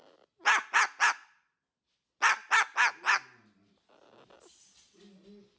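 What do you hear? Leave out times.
Umbrella cockatoo imitating a dog's bark: sharp barks in quick bursts of three to five, about five bursts.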